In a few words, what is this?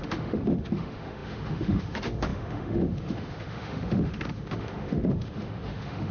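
rowing boat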